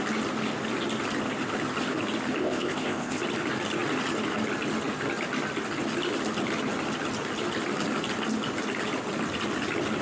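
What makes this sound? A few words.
rain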